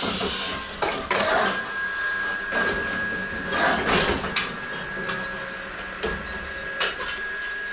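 Overhead hay crane at work in the barn: a steady motor whine over a low rumble, with several clanks and knocks from the crane and its grab.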